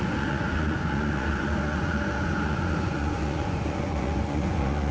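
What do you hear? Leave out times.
MTR Rotem EMU (K-Train) running at speed through a tunnel, heard from inside the passenger car: a steady rumble of wheels on rail and running noise.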